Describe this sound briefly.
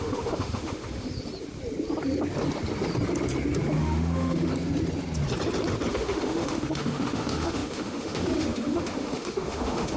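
A flock of domestic pigeons cooing continuously while feeding, many voices overlapping.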